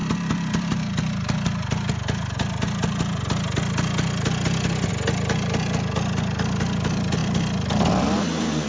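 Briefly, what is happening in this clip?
Vespa P200E 200 cc two-stroke single-cylinder scooter engine idling steadily.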